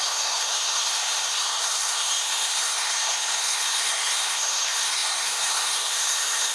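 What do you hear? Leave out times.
Makita cordless plunge track saw starting up and ripping a hinoki (Japanese cypress) board along its guide rail, a steady high motor whine under load.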